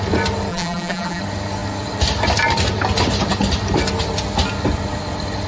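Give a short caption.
A lip gloss tube filling, plugging and capping monoblock machine running. Its rotary turntable and air cylinders work in a steady cycle: a hum underneath.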